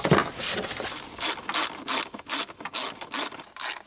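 A hand ratchet driving down a 10 mm engine-cover bolt, its pawl clicking in short bursts about three times a second. A few knocks near the start come from the plastic engine cover being pressed into place.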